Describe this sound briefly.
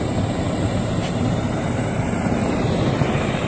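LPG blowtorch flame burning with a steady rushing hiss as it singes hair off a carcass.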